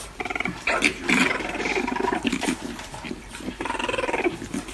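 Three-week-old Boston Terrier puppies making a string of short vocal sounds as they move about.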